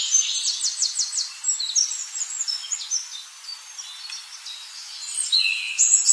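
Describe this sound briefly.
Songbirds singing.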